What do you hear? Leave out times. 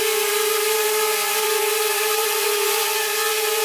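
Xiaomi MiTu mini quadcopter hovering in place, its four small motors and propellers giving a steady high-pitched whine with an airy hiss.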